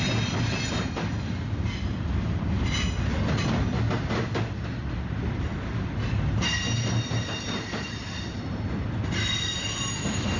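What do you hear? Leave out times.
Double-stack intermodal freight train's loaded well cars rolling past close by: a steady rumble of steel wheels on rail, with high-pitched wheel squeal that comes and goes over it.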